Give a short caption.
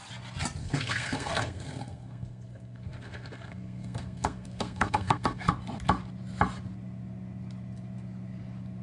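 Tap water running, with a brief burst of louder splashing as the shishito peppers are rinsed.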